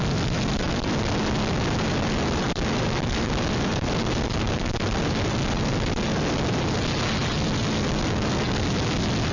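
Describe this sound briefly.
Yamaha R3's 321 cc parallel-twin engine running at a steady highway cruise, largely buried under loud, constant wind noise on the microphone.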